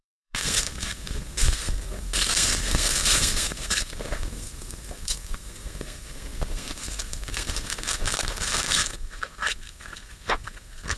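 Protective packaging wrap being torn and crinkled off a new folding bike's frame, in bouts of rustling, with sharp clicks and knocks from the bike being handled and unfolded.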